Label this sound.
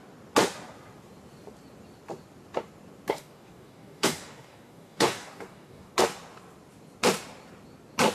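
tool strikes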